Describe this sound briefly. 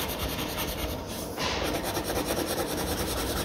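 Coloured pencil shading on paper.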